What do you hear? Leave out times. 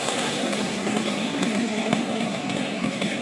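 Chainsaw cutting wood, its engine pitch dipping and recovering several times as it bites and eases off.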